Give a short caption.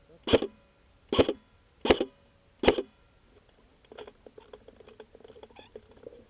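Airsoft rifle firing single shots close to the camera.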